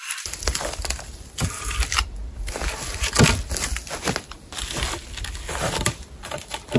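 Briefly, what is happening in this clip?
Wooden poles being handled and leaned against a shelter frame: rustling and crunching of dry bark and forest litter, broken by several sharp wood-on-wood knocks.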